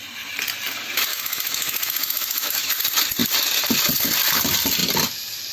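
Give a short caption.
Battery-powered Thomas & Friends toy trains whirring and clicking as their small motors and gears drive them along plastic track. The clicking is rapid and even in stretches, with a few louder clatters as the trains tip off the track and fall. There are two brief breaks in the sound.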